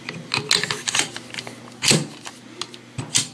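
Beretta PX4 Storm Compact 9mm pistol being put back together by hand: a string of sharp clicks and clacks as its parts go back into place, the loudest about two seconds in.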